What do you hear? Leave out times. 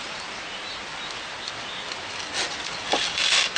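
Twine being drawn through drilled holes in a wooden bowl: intermittent rasping and rubbing of cord against wood as it is stitched, with a few light knocks as the bowl is handled.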